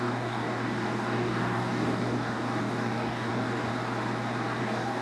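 Small metal lathe running steadily with a constant low hum while an HSS grooving tool is fed into the spinning valve stock, cutting a relief groove.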